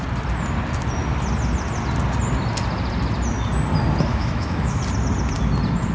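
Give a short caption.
Small birds chirping: many short, high calls and quick twittering runs. Beneath them is a steady low street rumble, with a few sharp clicks.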